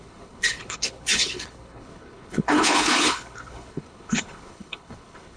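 Handling noise from a plastic embroidery hoop being loosened and taken apart. A few light clicks and rubs, with a short, louder rush of noise about two and a half seconds in.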